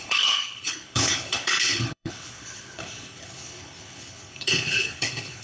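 Steel cookware clinking and clattering: sharp metallic knocks with a short ring, in bunches near the start, about a second in, and again around four and a half seconds in.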